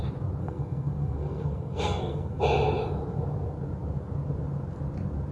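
A woman takes two short, heavy breaths about one and a half seconds in, as if composing herself through tears, over a low steady room hum.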